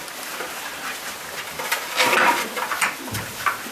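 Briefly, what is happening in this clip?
Golden retriever puppies scrabbling and clambering on a wooden plank ramp in a box of wood shavings: scattered short knocks and scrapes.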